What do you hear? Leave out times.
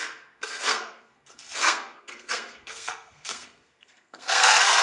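Steel trowel spreading wall putty over a new plastered wall: a series of scraping strokes, short ones first.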